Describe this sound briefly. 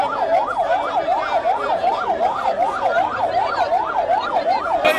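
A siren sounding in a fast yelp.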